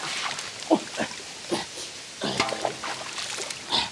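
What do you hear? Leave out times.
Muddy river water splashing as a large metal basin is swept through it.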